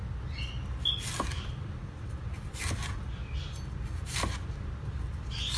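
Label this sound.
knife chopping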